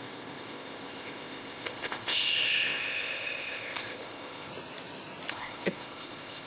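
Steady high-pitched chirring of insects in the grass. Over it come a rustle and a few sharp clicks, the loudest about three and a half seconds in, as the boat's battery connectors are handled and pulled apart.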